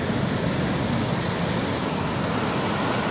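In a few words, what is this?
sea waves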